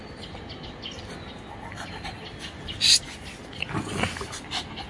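Shih Tzu puppy playing with a rubber basketball on grass: light scratches and taps of teeth and paws on the ball, a sharp scuff about three seconds in, and a short low sound about four seconds in.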